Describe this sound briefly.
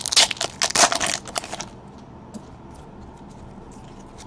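Football trading cards handled and slid against each other in the hand: scattered light clicks and taps.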